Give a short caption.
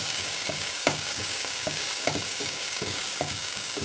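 Sliced onions and green chillies frying in oil in a nonstick pot, sizzling, with a wooden spatula scraping and knocking against the pan as they are stirred.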